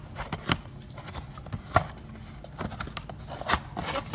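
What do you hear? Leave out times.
Handling noise from unpacking a video doorbell: sharp clicks, taps and light rustles of the unit.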